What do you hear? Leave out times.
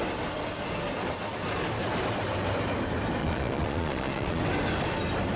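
Double-stack intermodal freight cars rolling past at close range: a steady, loud rumble and rattle of steel wheels on the rails, with high-pitched wheel squeal coming and going.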